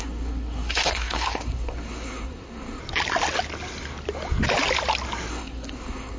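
Water splashing three times, about a second and a half apart: a small hooked pike thrashing at the surface. A steady low rumble runs underneath.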